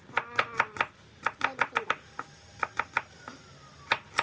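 Chef's knife chopping garlic cloves on a wooden cutting board: quick runs of sharp knocks, four or five in a row, with short pauses between the runs.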